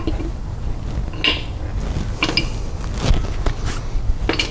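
A few scattered light metallic clinks and one dull knock as brake hardware bolts and hand tools are handled and set down.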